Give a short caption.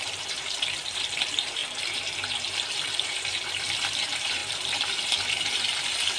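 Oil sizzling and crackling in a wok around tempering seeds and a green chilli, growing steadily louder as the oil heats.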